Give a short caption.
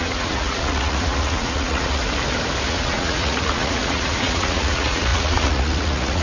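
Fountain jets splashing into a stone basin: a steady, dense rush of falling water with a low rumble underneath.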